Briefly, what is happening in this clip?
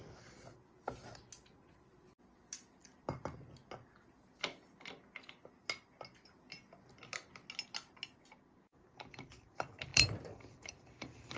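Scattered clicks and knocks of kitchen utensils and dishes being handled during cooking prep, with a handful of louder knocks.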